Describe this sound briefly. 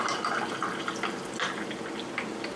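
Orange juice being poured from a plastic bottle into a cocktail shaker holding ice: a faint liquid pour with scattered small clicks and clinks.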